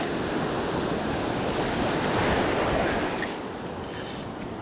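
Ocean surf breaking and washing up the beach, with wind buffeting the microphone in low gusts. It eases slightly after about three seconds.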